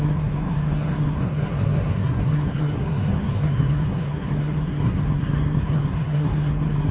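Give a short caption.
B-25 Mitchell bomber's twin radial engines droning steadily in cruising flight, heard from inside the airframe, with a deep steady hum.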